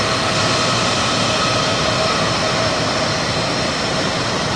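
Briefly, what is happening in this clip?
Boeing 767-300ER airliner's jet engines running with a whistling whine over a steady rush.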